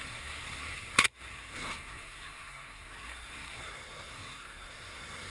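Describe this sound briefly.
Dirt bike engine running as the bike rides along a trail, heard through wind buffeting on the microphone, with the pitch and level rising and falling with the throttle.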